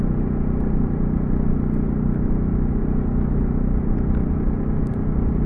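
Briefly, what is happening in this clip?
Motorcycle engine running while riding along a street, heard from on the bike.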